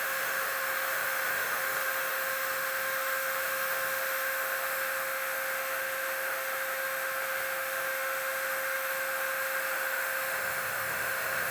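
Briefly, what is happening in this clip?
Home-built CNC router's spindle running with a steady whine while its cutter mills foam, over the rush of the dust-collection vacuum.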